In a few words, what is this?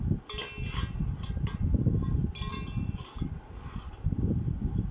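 pot and utensil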